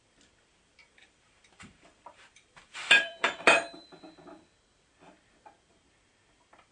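Steel clanking and clinking as a length of steel box section is handled and clamped into a power hacksaw's vise, the saw not yet running. Two loud metallic clanks about three seconds in, the second ringing briefly, among lighter knocks and clicks.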